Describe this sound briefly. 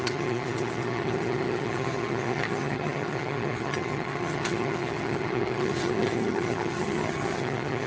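Steady cabin hum of an Airbus A330-243's Rolls-Royce Trent engines at idle, heard from a window seat at the wing, before the take-off roll, with no rise in pitch. A few faint clicks sound now and then.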